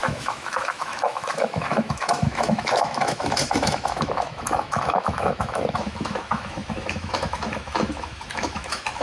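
American bully dog feeding at a stainless steel bowl in a raised feeder: a quick, irregular run of clicks and mouth noises against the metal.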